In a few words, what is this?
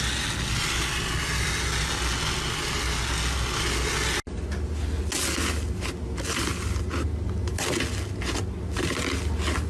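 slime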